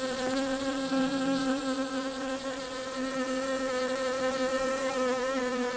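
A bee buzzing steadily, one unbroken buzz at a fairly even pitch that wavers slightly.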